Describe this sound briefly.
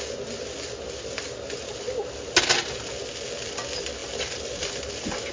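Fried rice sizzling in a nonstick wok as it is stirred and turned with a wooden spatula.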